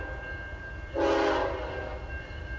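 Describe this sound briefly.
Diesel freight locomotive's multi-chime air horn sounding the grade-crossing signal: long, long, short, long.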